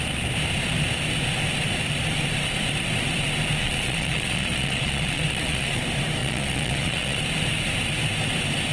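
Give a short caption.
Piper Super Cub's piston engine and propeller running steadily, with rushing air over a wing-mounted camera.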